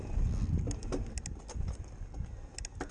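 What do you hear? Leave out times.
Mountain bike rolling along a dirt trail.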